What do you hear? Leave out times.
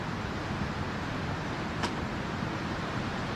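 Steady outdoor background noise, a rushing ambience like wind or distant traffic.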